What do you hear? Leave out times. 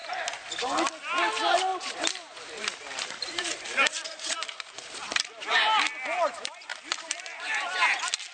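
Players' voices calling and chattering across an outdoor street hockey game, with frequent short sharp clacks of hockey sticks and the ball on the concrete rink.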